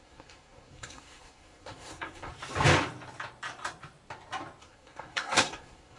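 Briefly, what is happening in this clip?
Irregular metallic clanks and knocks as the parts of a sheet-metal tent stove and its chimney pipe sections are handled and fitted together. There are several louder clatters, with bursts of them in the later part.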